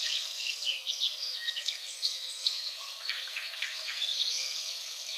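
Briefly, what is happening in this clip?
Several songbirds singing at once: a dense chorus of quick chirps, rapid trills and short whistles that overlap without a break.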